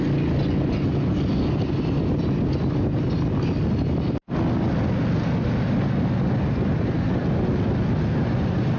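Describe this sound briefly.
Harley-Davidson V-twin motorcycle running steadily while riding, under heavy wind and road noise.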